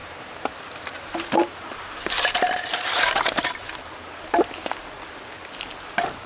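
Dog biting and chewing a wooden stick: scattered sharp cracks, with a denser spell of crunching and splintering about two seconds in.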